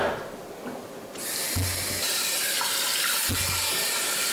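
A brief knock, then about a second and a half in a pull-down kitchen faucet sprayer turns on and water runs steadily into an enamelled cast-iron pot.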